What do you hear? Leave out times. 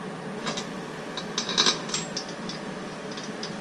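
Light, scattered metallic clicks and taps of bolts being started by hand into an aluminum intake manifold on a Ford 289 V8.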